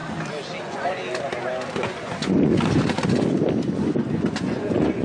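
A horse's hoofbeats cantering on sand arena footing, a string of irregular dull thuds, with faint voices in the background. A louder rush of noise comes in about halfway through.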